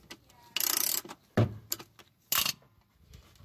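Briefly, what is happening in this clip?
Hand socket ratchet turning a 10 mm bolt.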